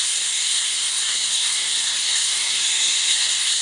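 Pneumatic vacuum brake bleeder hissing steadily as compressed air runs through it, drawing old brake fluid out of a motorcycle's rear brake caliper through the opened bleeder screw.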